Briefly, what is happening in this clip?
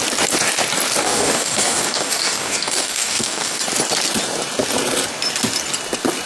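Ice-climbing gear on a wall of ice: irregular clinks, knocks and scrapes of metal hardware and chipped ice.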